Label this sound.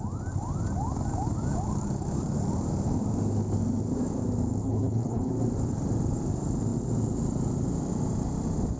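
motorcycle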